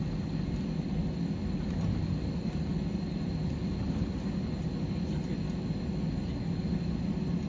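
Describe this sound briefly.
Jet airliner's engines and cabin noise heard from inside the cabin as the plane taxis on the ground: a steady low rumble with a faint steady hum over it.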